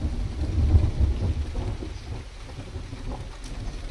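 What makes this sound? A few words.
thunder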